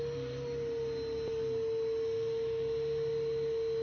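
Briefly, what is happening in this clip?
Small canister wet/dry shop vacuum running steadily with a high motor whine while the car's interior is vacuumed.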